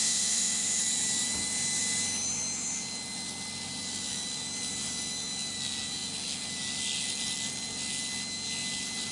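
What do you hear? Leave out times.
Veterinary dental polishing handpiece running with a steady high-pitched whine as a prophy cup polishes a dog's teeth.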